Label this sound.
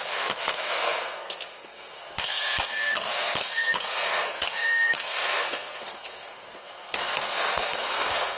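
pistol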